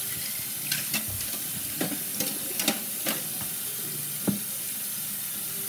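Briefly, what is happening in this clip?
Kitchen tap running into a sink while hands are washed under it, with a few short knocks and clinks against the basin.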